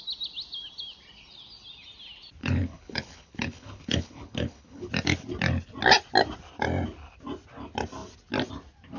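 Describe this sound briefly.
A string of animal sounds.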